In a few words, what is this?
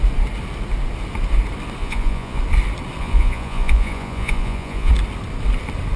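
wind noise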